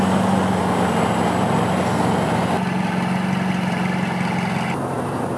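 Ferrari 488 Mansory's twin-turbo V8 idling, a steady low hum. The sound shifts slightly about three seconds in and again about five seconds in.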